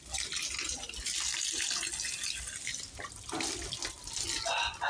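Water pouring from a garden hose onto a canvas sneaker and splattering on the ground as the shoe is rinsed, with uneven splashes. Near the end a loud pitched call begins.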